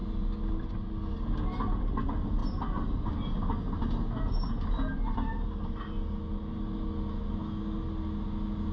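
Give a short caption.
Excavator's diesel engine running steadily.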